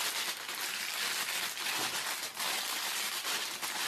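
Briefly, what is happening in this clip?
Thin plastic wrapping bag crinkling and rustling as it is worked off a new backpack by hand.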